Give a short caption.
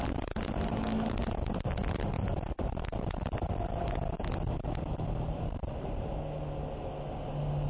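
Kawasaki Ninja 650R's parallel-twin engine breathing through a homemade free-flow glass-pack muffler, with no baffles.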